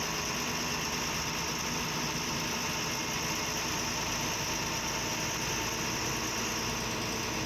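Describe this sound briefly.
MAN D0826 LOH six-cylinder turbodiesel of a MAN Lion's Classic city bus running, heard from inside the passenger cabin.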